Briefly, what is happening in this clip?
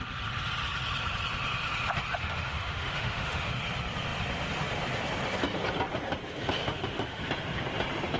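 Steam locomotive working hard at the head of a freight train, its chimney exhaust beating rapidly.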